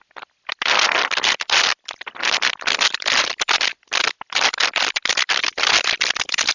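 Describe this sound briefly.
Storm-force wind gusting against an outdoor security camera's microphone, heard as irregular bursts of rushing noise with short silent gaps between them.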